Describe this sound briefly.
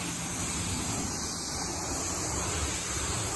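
Carpet-cleaning machine running steadily: an even rushing roar with a faint steady hum under it.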